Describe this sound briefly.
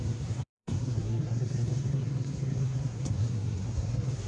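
Steady low outdoor rumble.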